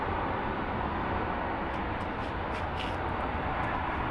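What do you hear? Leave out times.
Boeing 737-800 twin-jet landing, its engines giving a steady loud jet rumble and whine.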